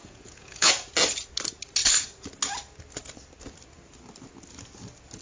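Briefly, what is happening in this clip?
Brown packing tape being pulled off its roll in short screeching strips and pressed onto a cardboard box. The strips come in irregular runs.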